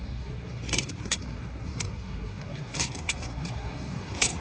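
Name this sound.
traffic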